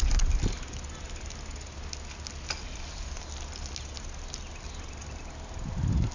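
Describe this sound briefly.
Bicycle ride heard from the rider's handheld camera: a steady low rumble of wind and tyres on the road.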